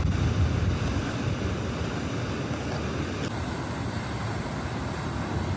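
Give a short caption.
Steady rushing of a waterfall.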